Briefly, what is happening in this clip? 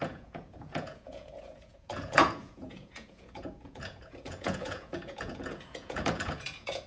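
Metal clicks and knocks as a tool on a CVT pulley shaft is worked by hand to seat the pulley bearing into the transmission case.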